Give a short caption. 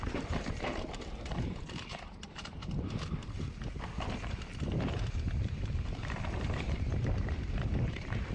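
Mountain bike rattling and clattering as it rides down a rough, rocky dirt singletrack: a steady run of knocks and clicks from the tyres and frame over stones, over a low rumble.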